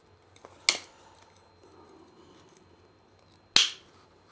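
Two sharp clicks about three seconds apart as plastic filament spools are handled for loading into the feeder box, with low room tone between them.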